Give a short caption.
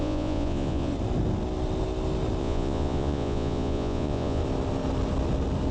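Aprilia RS 125's single-cylinder four-stroke engine under way.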